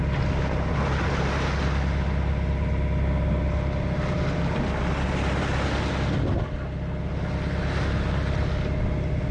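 Bow wave rushing and splashing along the hull of an Oyster 485 sailing yacht under way, with wind on the microphone and the yacht's diesel engine humming steadily underneath while motor-sailing. About two-thirds of the way through, one louder wave splash.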